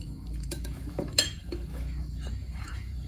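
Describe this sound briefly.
Spoons clinking and scraping against bowls as people eat.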